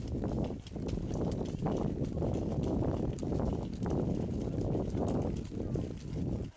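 Several horses walking on a gravel trail, hooves clip-clopping, under heavy low noise on the microphone.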